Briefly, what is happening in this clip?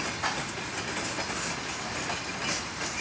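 VL11 electric locomotive hauling a freight train past: a steady running noise of the wagons with wheels clacking over rail joints.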